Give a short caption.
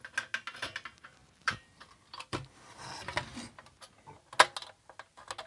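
Irregular light clicks and taps of sheet-metal parts and a circuit board being handled and fitted together.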